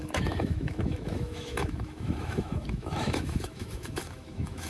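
Lid being fitted and twisted onto a chlorine container until it locks: a few sharp clicks and knocks amid handling noise.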